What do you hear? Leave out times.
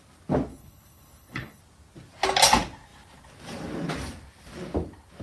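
Length of 4x2 timber handled on a wooden workbench: a string of short wooden knocks and thumps as it is set down and positioned.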